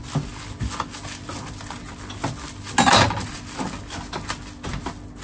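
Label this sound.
cutting board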